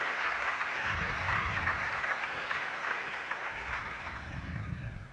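Crowd applauding, the clapping dying away over the last couple of seconds.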